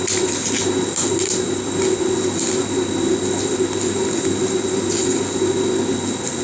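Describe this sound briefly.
Paper tape and rolled newspaper crinkling faintly as they are handled and wrapped, with a few small clicks and crackles scattered through, over a steady low hum.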